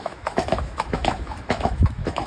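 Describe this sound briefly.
Hoofbeats of two horses walking and trotting on a paved path: a quick, uneven run of hard clip-clops.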